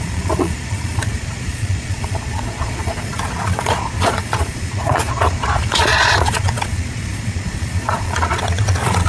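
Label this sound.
servo motor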